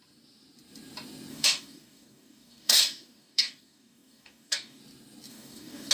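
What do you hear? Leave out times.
Hammer blows on a split iron bar lying on an anvil, sharp ringing metal strikes coming in irregular runs of two to four with short pauses between.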